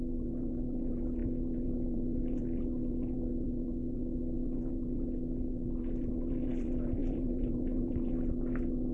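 Steady low electrical hum from an old home recording's soundtrack, with faint, indistinct sounds over it.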